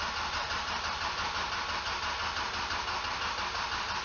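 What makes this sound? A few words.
tractor starter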